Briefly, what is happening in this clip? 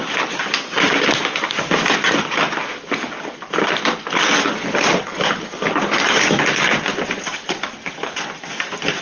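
Brown paper bag crackling and rustling in irregular bursts as a dog noses and paws into it and a kitten scuffles inside.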